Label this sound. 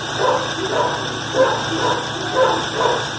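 dog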